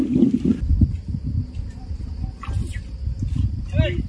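Outdoor wind rumbling low on the microphone, with a few faint, brief distant calls above it.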